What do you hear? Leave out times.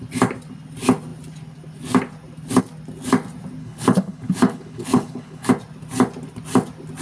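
Kitchen knife chopping chayote into cubes on a wooden cutting board.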